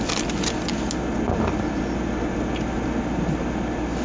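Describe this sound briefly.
Foil wrapper of a Magic.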